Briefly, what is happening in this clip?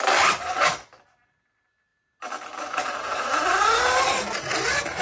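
Traxxas Slash RC truck's electric motor revving in two goes.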